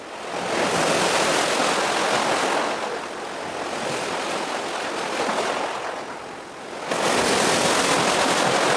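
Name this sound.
waves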